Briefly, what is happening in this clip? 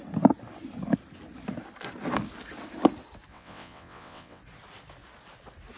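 A horse eating from a plastic bucket.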